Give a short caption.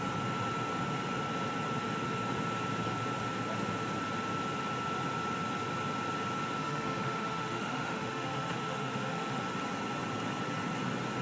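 Steady road and engine noise of a car driving, heard from inside the cabin, with a thin high-pitched whine held at one pitch.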